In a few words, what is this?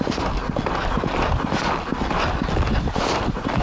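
horse hooves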